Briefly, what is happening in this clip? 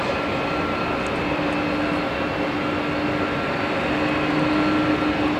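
Boeing 747-400's four jet engines at takeoff power as the airliner rolls, lifts off and climbs out. It starts as a steady engine noise with a held whine.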